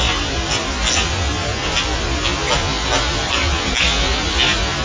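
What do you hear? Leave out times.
White-backed woodpecker's bill striking a birch trunk.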